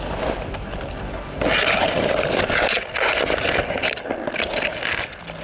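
Leaves and twigs rustling and scraping against a head-mounted camera and clothing as someone pushes through dense undergrowth, with a louder stretch of irregular scrapes and snaps in the middle.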